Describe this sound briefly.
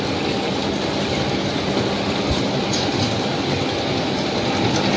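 Textile finishing machinery running, a stenter line carrying fabric: a dense steady mechanical noise with a constant hum and a few sharp clicks.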